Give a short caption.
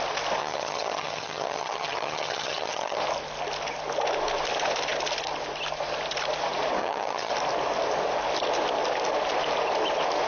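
African elephants drinking and wading at a waterhole: continuous sloshing, trickling and splashing water with small crackles throughout, over a steady low hum.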